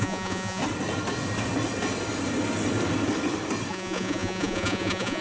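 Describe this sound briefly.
Amtrak passenger train led by a Siemens SC-44 Charger diesel locomotive rolling past close by.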